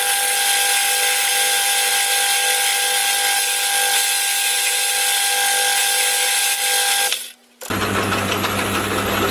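Boring bar cutting a step inside the bore of a steel hammer head spinning in a Hafco AL250G metal lathe: a steady cutting noise with a thin steady whine. It stops abruptly about seven and a half seconds in, followed by the lathe running with a low hum.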